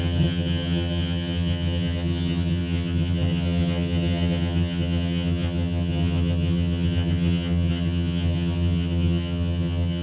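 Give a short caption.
Thames Clipper river catamaran's engines running, a steady low rumble with churning water from the wake.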